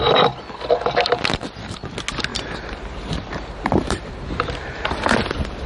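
Scattered sharp snaps and crackles of dry twigs and spruce litter as someone moves through forest undergrowth, with a fly buzzing briefly at the start.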